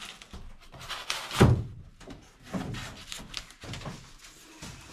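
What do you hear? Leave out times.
Rigid expanded foam insulation boards being pushed and fitted against a school bus's metal ceiling ribs.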